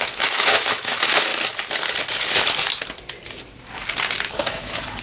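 Plastic crinkling and rustling as a diamond painting canvas covered in clear plastic film is handled and flipped over, with a brief quieter pause a little past the middle.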